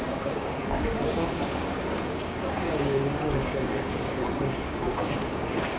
Hevitz, Hevitz Lake, Preparing the bath
Hévíz, Hungary, 27 July 2010